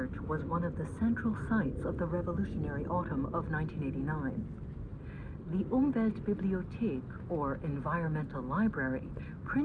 Berlin, Zions church, info terminal - berlin, zions church, info terminal
at the walkway to the church.the sound of an info terminal with several international languages describing the political history of the church.
At the end overwhelmed by the sound of a passing by tram.
soundmap d - social ambiences and topographic field recordings
6 February, ~16:00